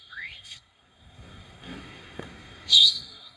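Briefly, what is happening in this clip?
Loud, close human whistling of the kind pigeon fliers use on their flock: two long whistles that sweep up sharply and hold one high note.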